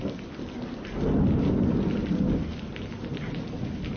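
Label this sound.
thunderstorm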